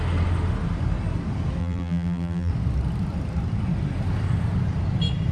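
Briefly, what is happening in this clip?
Street traffic: motorcycles and motorcycle tricycles passing close by, over a steady low engine rumble.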